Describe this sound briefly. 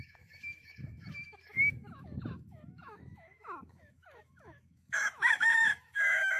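A yard flock of chickens, a rooster and a grey francolin calling.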